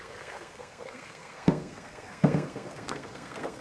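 Kayak paddling: two short, dull knocks under a second apart over a faint steady rush of water and air.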